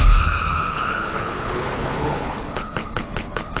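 A whoosh at the cut, then a police siren wailing, its pitch falling slowly and rising again. A fast, regular clicking joins in during the second half.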